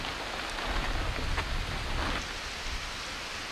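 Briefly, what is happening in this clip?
Plastic tarp rustling and crinkling as it is hung and adjusted by hand.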